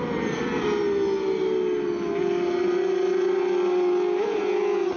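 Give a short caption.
Several J-GP2 racing motorcycle engines running together through a corner.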